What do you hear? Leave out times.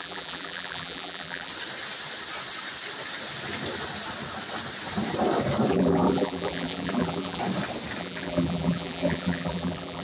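Steady rain hissing.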